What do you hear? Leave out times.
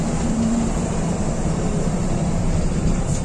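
Steady engine and road noise of a sleeper bus heard from inside its driver's cab.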